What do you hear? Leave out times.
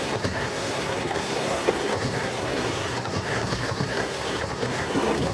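A pack of electric radio-controlled dirt-oval race trucks running laps together: a steady, busy mechanical whir of motors and drivetrains with rapid clicking and rattling.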